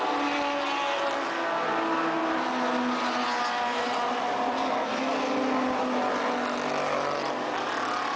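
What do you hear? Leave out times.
Historic racing car engines, a Ferrari among them, running hard as the cars pass along the circuit. Several engine notes step up and down in pitch with the revs, with no let-up in loudness.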